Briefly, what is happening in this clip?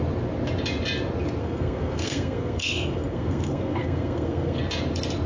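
Scattered metallic clicks and clinks of a socket wrench being fitted to and loosening the main-cap stud nuts on a bare VQ37VHR aluminium engine block.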